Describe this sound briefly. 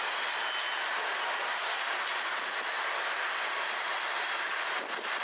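Freight train of covered hopper cars rolling past, with the steady rolling noise of steel wheels on rail.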